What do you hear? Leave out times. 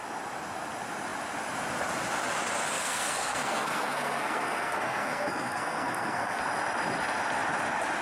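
Flexity Outlook streetcar rolling slowly past on its track, a steady noise of wheels on rail that grows louder.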